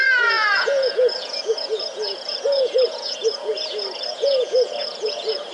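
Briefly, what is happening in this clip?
Pulsed animal calls.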